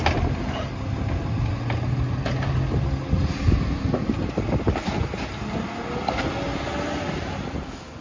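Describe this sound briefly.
Garbage truck with a Labrie Expert side-loading body on a Crane Carrier chassis, its diesel engine running and revving as it works the curb and pulls up to the next cart.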